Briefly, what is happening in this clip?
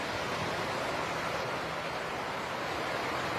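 Storm squall: strong wind and heavy rain in a loud, steady rush, with wind buffeting the microphone.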